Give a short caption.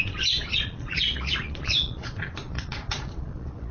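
Two budgerigars chattering to each other in a continuous run of quick chirps and warbles.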